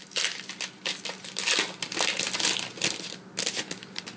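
Shiny foil wrapper of a Bowman Platinum baseball card pack crinkling and tearing as it is ripped open and pulled off the cards, in a run of short crackles that die down near the end.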